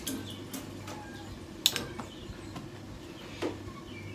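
Low, steady hum with a few faint clicks and knocks from hands working at a steel kitchen sink and tap.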